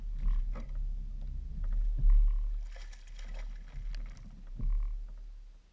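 Thumps and a low rumble carried through a bass boat's deck to the boat-mounted camera as the angler moves and works his rod, with a burst of water splashing at the surface beside the boat near the middle.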